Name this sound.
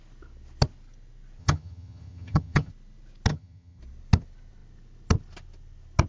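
drill press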